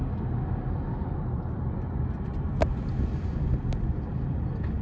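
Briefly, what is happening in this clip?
Steady road noise heard inside a moving car: a low engine and tyre rumble through the cabin, with a few short clicks.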